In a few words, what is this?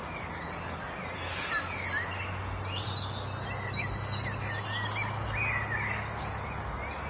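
birds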